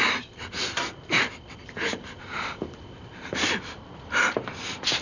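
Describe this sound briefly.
A woman gasping in short, shaky breaths over and over, in shock after being struck in the mouth.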